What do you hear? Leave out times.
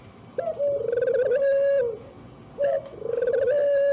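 Barbary dove (puter) giving its courtship bow-coo.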